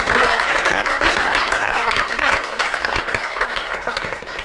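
Audience applauding, the clapping thinning and dying away toward the end.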